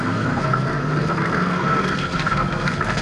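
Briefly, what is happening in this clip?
BMW E36 Compact's engine revving hard, its note rising and falling as the car is thrown into slides.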